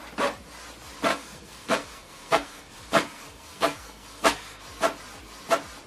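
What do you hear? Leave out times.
Canon PIXMA TS7650i inkjet printer printing.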